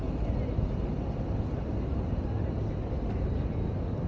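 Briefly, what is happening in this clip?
Outdoor city ambience: a steady background rumble with indistinct voices of passers-by.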